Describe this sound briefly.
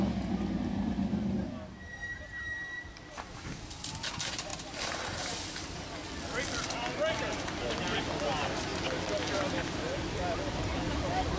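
Engine of a motorized firemen's drill rig running hard.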